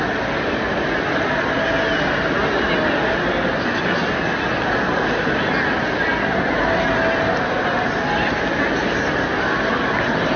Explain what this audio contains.
Soundscapes > Indoors
Walla people Dutch intern shopping mall Hoog Catharijne 2 2026-01 HZA
iPhone 6 stereo recording of walla of Dutch crowd in a large shopping mall (Hoog Catharijne) in Utrecht, the Netherlands.